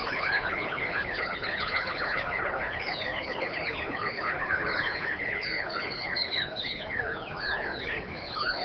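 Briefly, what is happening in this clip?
Many caged songbirds singing at once in a contest: a dense, continuous tangle of overlapping chirps and trills.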